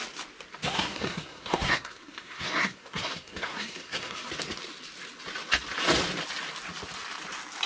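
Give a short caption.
Hand work on a mini excavator's panels.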